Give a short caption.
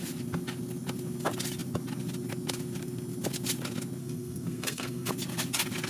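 Knife slicing potatoes into wedges on a cutting board: irregular sharp taps of the blade striking the board, over a steady low hum.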